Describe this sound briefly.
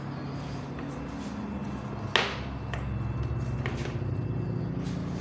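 Sharp plastic clacks and taps of rigid PVC pieces being handled and set down on a tabletop.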